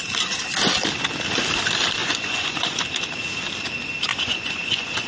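A small knife scraping and trimming the dirty base of a bolete mushroom's stem, with soft rustling and scattered light clicks from handling over dry leaves, the strongest about half a second in. A faint steady high-pitched tone hangs in the background.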